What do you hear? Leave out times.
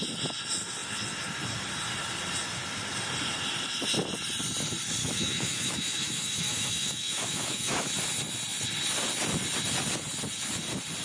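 Spokane, Portland & Seattle 700, a 4-8-4 steam locomotive, running along the line, heard from the cab with the microphone out in the wind: a loud, steady rush of steam, wind and running gear.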